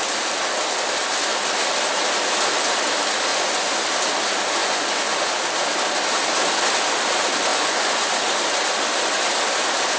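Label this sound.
rain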